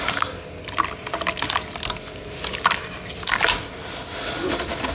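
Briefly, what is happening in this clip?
Hands squeezing and swishing a grey slurry of crumbled pieces in water in a metal bowl: scattered wet squelches and splashes.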